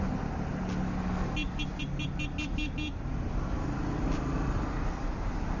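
Motorcycle engine and wind rumble while riding in city traffic, with a rapid string of about seven short, high-pitched horn beeps about one and a half seconds in.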